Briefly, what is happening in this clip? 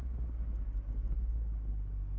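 Exhaust note of a VW Golf 7 GTI Clubsport's turbocharged 2.0-litre four-cylinder through a Friedrich Motorsport 76 mm cat-back system with front silencer, heard right at the tailpipes: a low rumble at low revs while driving.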